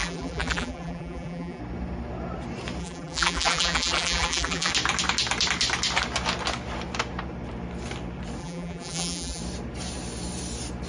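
Aerosol spray-paint can shaken hard, its mixing ball rattling fast in two spells. About eight seconds in come a series of short hissing bursts of spray.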